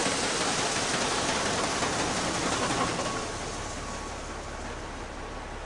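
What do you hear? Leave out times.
Tractor diesel engine running.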